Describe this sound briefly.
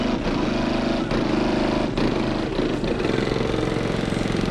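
Indistinct voices over a steady low hum, with occasional clicks.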